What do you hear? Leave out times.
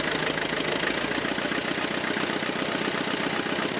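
Tractor engine of a tractor-mounted McConnel backhoe digger running steadily.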